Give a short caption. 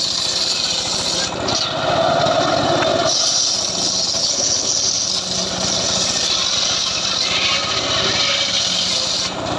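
Homemade 'srekel' circular sawmill cutting through johar logs.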